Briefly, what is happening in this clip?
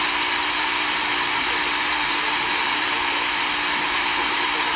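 Steady whirring hiss with a constant hum, like a fan or electrical noise.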